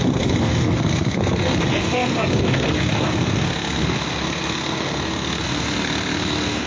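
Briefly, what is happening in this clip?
The engine of a moving road vehicle running steadily while driving along a road, with continuous road noise.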